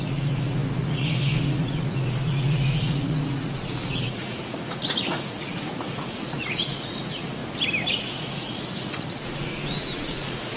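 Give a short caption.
Woodland birds singing softly, with scattered high chirps and two long, high trills.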